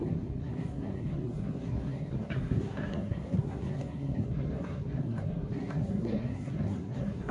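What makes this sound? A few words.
rumble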